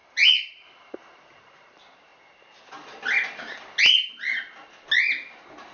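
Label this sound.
cockatiel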